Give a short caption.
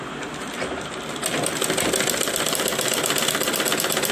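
Sewing machine stitching a blouse piece to its lining in quick, even strokes.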